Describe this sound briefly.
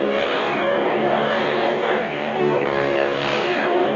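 Several motorcycle and small-car engines running and revving together as they circle the wall of a wooden well-of-death drum. Their pitches overlap and keep rising and falling.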